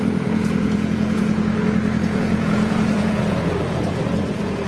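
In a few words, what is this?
vehicle engine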